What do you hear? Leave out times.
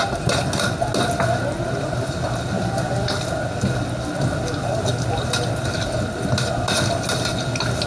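Hands rubbing a thick, wet jerk marinade into raw chicken pieces on a metal baking sheet: irregular clicks and taps as fingers and meat knock against the tray, over a steady background hum.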